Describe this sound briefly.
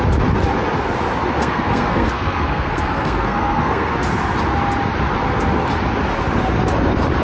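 St. Louis MetroLink light-rail train pulling into the station.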